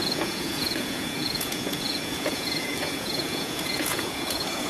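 Night insects calling: a short high chirp repeating about twice a second over a steady high trill, with a few sharp crackles of footsteps through leaf litter and undergrowth.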